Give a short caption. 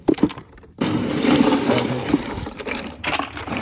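Ice and cans rattling and crunching in a plastic cooler as a hand digs through it for drinks.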